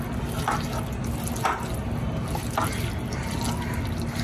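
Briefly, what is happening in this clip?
A hand squishing and turning small anchovies in a wet spice marinade in a ceramic bowl: soft wet squelching, with irregular sharp clicks now and then, over a steady low hum.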